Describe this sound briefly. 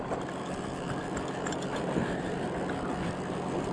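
Boat motor running with a steady low hum that grows gradually louder, over water and wind noise.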